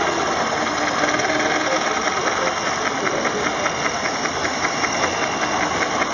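Hand-held cordless drill and an electric motor driving a compound planetary gear train of spur gears and chain sprockets, running steadily with a whirring rattle of meshing gears. From about two seconds in there is also a fast, even ticking.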